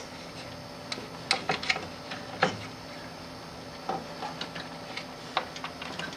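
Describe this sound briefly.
Irregular light clicks and taps of plastic and metal parts being handled inside the open chassis of a DLP television, about a dozen scattered ticks, over a faint steady hum.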